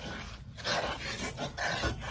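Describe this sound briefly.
Wooden spatula stirring and scraping a thick flour-and-water batter around a non-stick frying pan in quick, irregular strokes. The pan is still unheated, so there is no sizzle.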